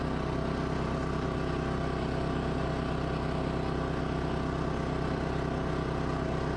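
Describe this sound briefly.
Walk-behind snowblower's engine running steadily under load as the machine clears snow, its pitch holding even throughout.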